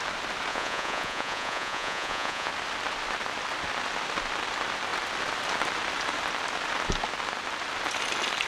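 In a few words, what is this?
rain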